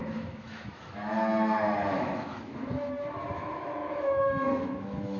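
Cattle mooing: several long, drawn-out moos one after another.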